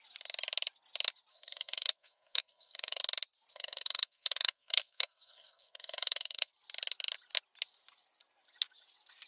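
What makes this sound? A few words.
wood chisel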